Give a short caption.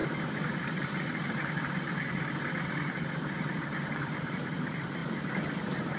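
A vehicle engine running steadily at low speed, a continuous low hum with a band of hiss above it and no sudden changes.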